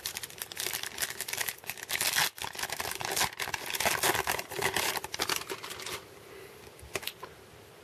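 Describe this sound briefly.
Trading cards being handled and slid past one another, with scattered light clicks of card stock.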